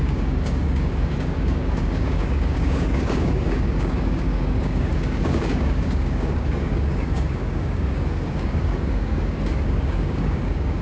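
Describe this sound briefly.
Scania N270UD OmniCity double-decker bus heard from its upper deck on the move: a steady diesel engine and road rumble, with scattered knocks and rattles from the body and fittings.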